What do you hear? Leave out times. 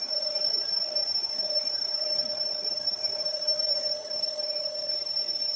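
Canister vacuum cleaner running steadily with a high whine.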